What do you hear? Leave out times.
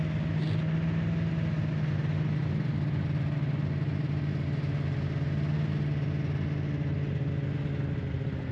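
Snowmobile engine running steadily under way.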